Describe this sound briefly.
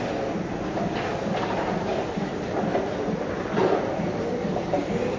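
Street ambience.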